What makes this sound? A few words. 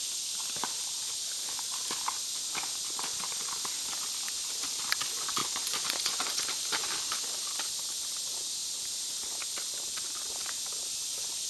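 horse hooves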